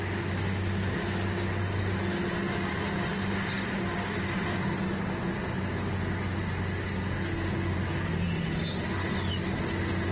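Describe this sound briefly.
Diesel engine of a 1985 International Eagle dump truck running under way, a steady low drone heard from a car following close behind.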